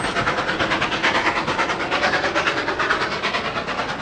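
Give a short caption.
Steam train's carriages rolling along the track with wheels clattering over the rail joints.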